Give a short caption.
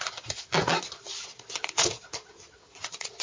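Clear cello tape being pulled off and torn in strips, with paper crackling as it is handled and pressed down. There are several sharp rips.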